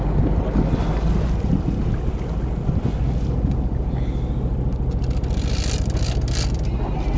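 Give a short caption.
Boat engine running steadily with a constant low hum, with wind gusting over the microphone a few times.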